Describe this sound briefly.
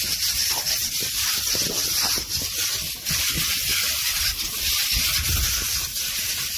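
Gloria backpack sprayer's wand nozzle hissing steadily as it sprays a liquid treatment over plants.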